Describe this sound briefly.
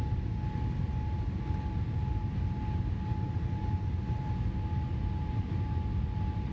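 Steady cabin noise inside a Boeing 787-8 descending on approach to land: a dense low rumble of airflow and engines, with a thin steady whine above it.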